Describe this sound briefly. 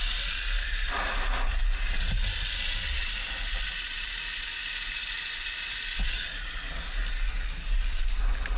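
Water spraying in a fine jet from a leaking fitting on a petrol water pump's outlet.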